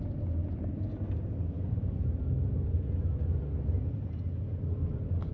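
Steady low rumble of a moving car, engine and tyres on a wet road, heard from inside the cabin.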